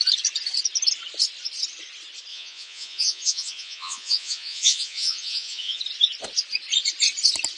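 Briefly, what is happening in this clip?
A large crowd of caged budgerigars chirping and chattering all together in a dense, continuous high twittering.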